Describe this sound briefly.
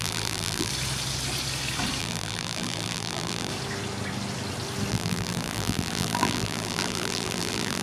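Two whole fish frying in hot oil in a metal wok, a steady sizzling.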